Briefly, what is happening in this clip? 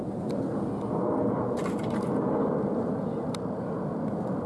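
Jet engines of an Airbus A320-214 (CFM56 turbofans) on landing approach with its gear down, passing low overhead: a steady rushing engine and airflow noise that swells slightly as it nears. A few brief clicks sound over it.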